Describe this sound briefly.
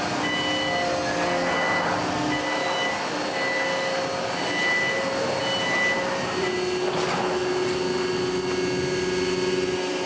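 Steady machinery drone from an anchor-handling vessel's deck machinery as the remote-controlled Triplex multi-deck handler works.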